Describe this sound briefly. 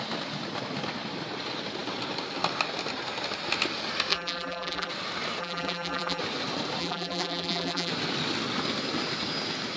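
Hornby model trains running around a layout: a steady rattling run of motors and wheels on the track.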